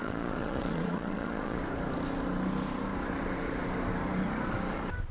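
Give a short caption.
Outboard motor running steadily at trolling speed, with water rushing in the boat's wake.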